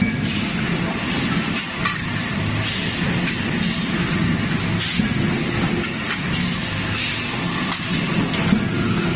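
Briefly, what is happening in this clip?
Forging line machinery running: a steady industrial hum and din with occasional sharp metallic clanks.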